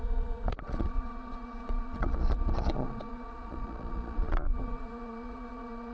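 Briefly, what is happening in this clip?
Electric 1/8-scale Team Magic E6 III BES RC car.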